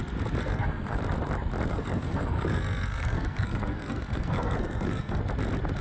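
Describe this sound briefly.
Wind rushing over the microphone of a camera on a moving road bicycle, heaviest in a low rumble, with tyres hissing on tarmac and small clicks and rattles from the bike.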